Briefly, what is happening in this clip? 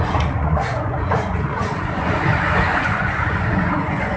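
Steady low rumble of road traffic, with a few faint clicks of spoons and forks against bowls.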